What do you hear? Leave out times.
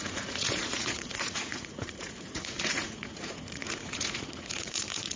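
Bubble wrap crinkling and crackling as hands pull it off a cardboard box.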